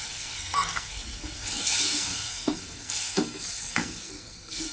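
Spiced onion-tomato masala, thinned with a little water, sizzling in a metal pot while a wooden spoon stirs and scrapes it in repeated strokes, a little under one a second.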